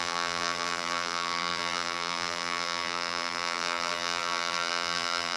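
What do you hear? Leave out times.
Heat gun blowing steadily with a whine, used to heat-shrink window tint film to the curve of a car's back window.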